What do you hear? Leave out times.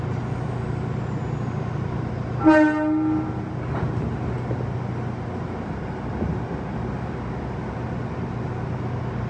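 Tobu 30000 series electric commuter train heard from inside.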